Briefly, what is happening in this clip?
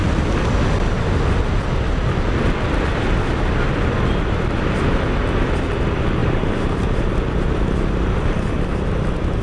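Motor scooter under way: steady heavy wind rush on the microphone, with the engine's hum faintly rising and falling underneath.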